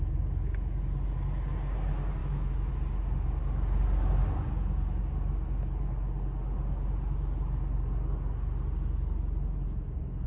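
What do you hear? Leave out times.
Street traffic.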